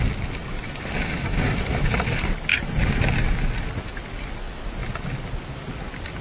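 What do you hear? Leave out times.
Single-bladed paddle strokes from a small open Selway Fisher Wren canoe.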